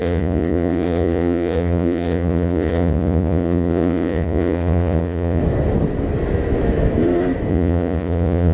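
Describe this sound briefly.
Dirt bike engine revving hard at racing pace, its pitch swinging rapidly up and down, heard from the rider's helmet camera over a low rumble, with frequent sharp clicks.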